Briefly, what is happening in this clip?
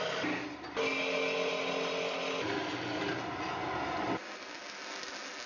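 A string of edited workshop sounds.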